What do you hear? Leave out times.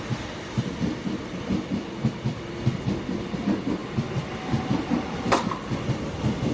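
Seoul Metro Line 1 electric train in cream and red livery running past close by, its wheels clicking rhythmically over the rail joints.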